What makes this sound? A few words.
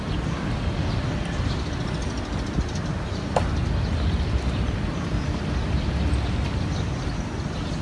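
traffic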